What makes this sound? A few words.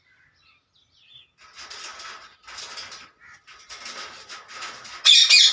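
parakeet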